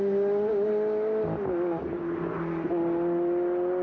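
Ferrari F430's V8 engine running under way with a steady, pitched note that briefly dips in pitch about one and a half seconds in, then holds steady again.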